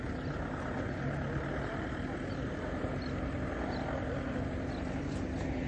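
A vehicle engine running steadily, a constant low hum under a continuous outdoor din.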